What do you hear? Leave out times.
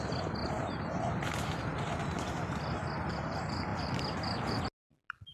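Outdoor rural ambience.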